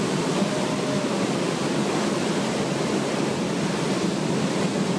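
C-130 Hercules's four turboprop engines running on the ground, a loud, steady noise heard from inside the cargo hold with the rear ramp open.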